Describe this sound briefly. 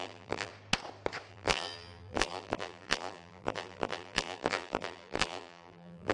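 Semi-automatic pistol fired in rapid strings of shots, many in quick pairs, each shot trailing off in a short echo.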